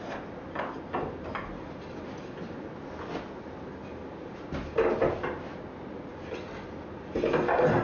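Wooden boards being handled and set down on a miter saw's table against the fence: short light knocks and scrapes, with two louder clusters of wood knocking about five and seven and a half seconds in.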